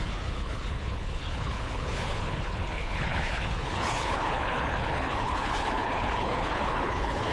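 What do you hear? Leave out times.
City traffic heard from a moving bicycle: a steady rumble of cars and road noise, with wind rushing over the microphone from the ride.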